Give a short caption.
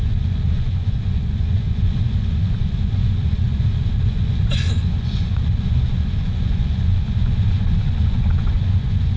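Steady low rumble of a car cruising on a highway, engine and tyre noise heard from inside the cabin.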